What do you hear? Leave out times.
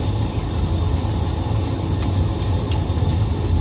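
Rajdhani Express passenger coach running on the line, heard from on board.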